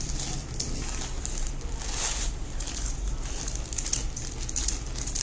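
Plastic packaging crinkling and rustling as a thin plastic carry bag and foil balloon packets are handled and pulled open: an irregular, continuous crackle.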